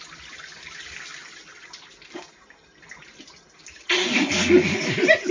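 Shower spray hissing steadily. About four seconds in, a man bursts into loud laughter that runs to the end.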